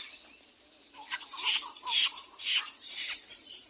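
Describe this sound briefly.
Little egret chicks calling in the nest.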